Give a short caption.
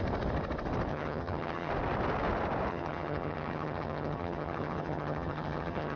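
Robinson light helicopter hovering and taxiing low over the ground, its rotor and piston engine running steadily.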